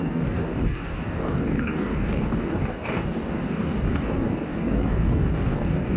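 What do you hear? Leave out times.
Wind buffeting the microphone, with water lapping around a small boat.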